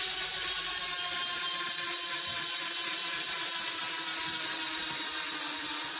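A pair of LADO electric retract actuators whining steadily as they swing Shinden Machine 1/5-scale Bf 109 undercarriage legs up, the motors cutting off suddenly near the end as the legs reach full retraction.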